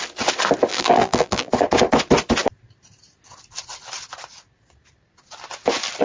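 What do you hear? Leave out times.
A bare hand mixing and kneading flour with curry sauce into a dough in a clear plastic bowl.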